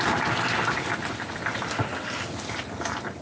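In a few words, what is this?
simmering pot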